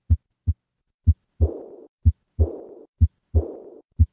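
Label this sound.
heart murmur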